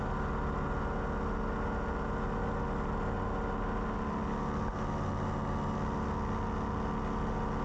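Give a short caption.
Paramotor trike's engine and propeller running steadily in flight.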